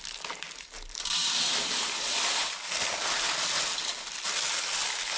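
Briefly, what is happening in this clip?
Dry rice grains pouring from plastic bags into a large aluminium basin of water, with the bags crinkling in the hands.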